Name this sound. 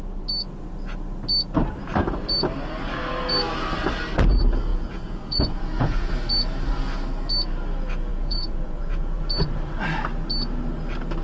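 car chime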